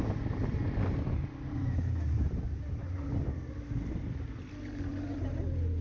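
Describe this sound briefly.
Snowmobile engine running under way, its pitch rising and falling several times as the throttle opens and closes.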